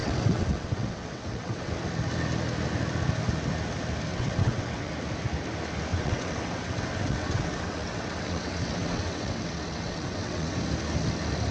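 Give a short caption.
Steady engine running and road and wind noise from a moving road vehicle, heard from on board, with the rush of air fluctuating over the microphone.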